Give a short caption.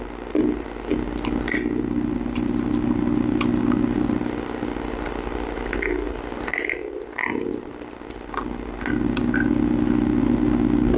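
Slate pencils being bitten and crunched in the mouth, heard as scattered short dry cracks and crunches.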